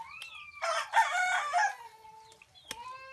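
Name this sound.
rooster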